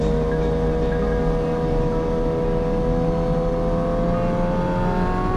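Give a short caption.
BMW S1000RR inline-four engine pulling under steady acceleration, its pitch climbing slowly.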